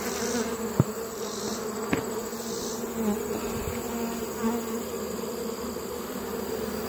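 Honeybees massed on an open hive frame, buzzing in a steady, even hum, with two light clicks about one and two seconds in.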